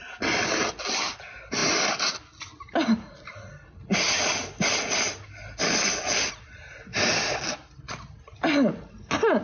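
A woman blowing her nose into a tissue: a series of short, forceful blasts of air through the nose, mostly in pairs with pauses between. Near the end come two brief falling vocal sounds.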